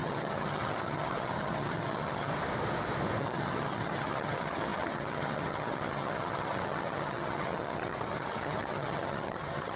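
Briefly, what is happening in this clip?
Heavy rain falling steadily, with many sharp taps of drops striking close by.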